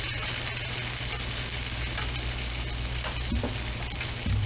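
Hamburger buns sizzling in nonstick spray on a hot griddle pan, pressed flat under a cast-iron grill press, with a steady frying hiss and a few sharp crackles about three seconds in.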